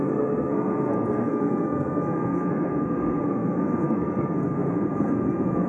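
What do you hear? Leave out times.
Steady cabin noise inside an Airbus A320 in flight: the rush of airflow and engine hum.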